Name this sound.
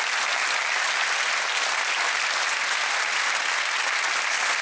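applause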